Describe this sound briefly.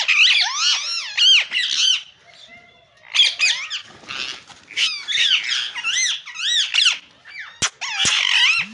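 Rose-ringed parakeets (ringnecks) chattering, a dense run of rapid, squeaky high chirps that slide up and down in pitch.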